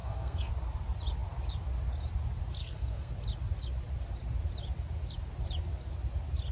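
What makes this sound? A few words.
animal chirps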